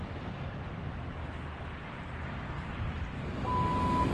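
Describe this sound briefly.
Steady drone of road traffic and running vehicle engines.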